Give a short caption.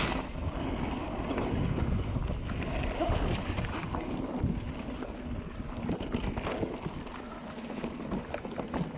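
Wind rushing over an action camera's microphone as a Trek Remedy mountain bike rolls along a dirt trail, with frequent light rattles and clicks from the bike.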